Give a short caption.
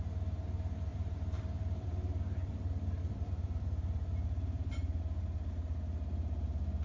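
Front-loading washing machine running on its final rinse and spin: a steady low motor hum with a few faint clicks.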